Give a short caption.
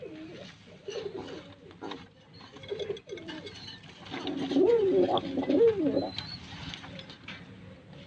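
Fantail pigeons cooing.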